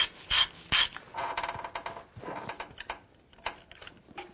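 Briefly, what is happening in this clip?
Ratchet wrench clicking as bolts on a truck's front brake caliper are turned.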